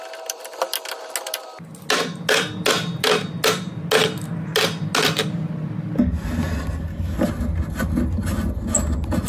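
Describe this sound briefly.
A hand screwdriver backing out the screws of a wooden cabinet door's metal hinges: small metal clicks and scrapes of the driver and hardware.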